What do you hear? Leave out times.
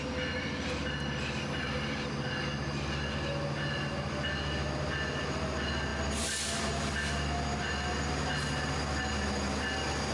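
Metrolink bilevel passenger train passing on the far track.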